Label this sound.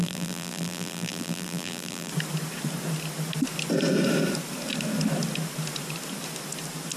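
snorkel breathing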